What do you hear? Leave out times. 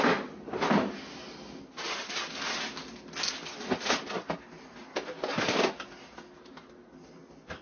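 Tools and packaged items being put into a black plastic Husky Connect toolbox: irregular knocks and clatters of hard plastic, with rustling of packaging in between.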